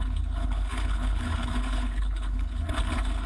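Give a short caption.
Mitsubishi Lancer Evolution IX rally car's turbocharged four-cylinder engine running hard, heard inside the cabin, mixed with loud tyre and gravel road noise as the car drives a dirt stage at speed. The sound is a dense, steady, deep roar throughout.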